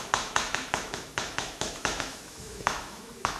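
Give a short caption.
Chalk tapping and scratching on a chalkboard as a line of text is written.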